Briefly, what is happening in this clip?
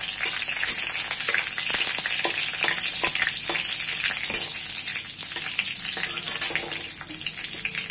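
Green chillies and whole spices sizzling and crackling in hot oil in a metal kadhai while a flat spatula stirs them.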